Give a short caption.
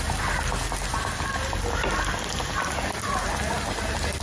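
Crumb-coated banana-flower cutlets frying in hot oil: a steady sizzle full of small crackles.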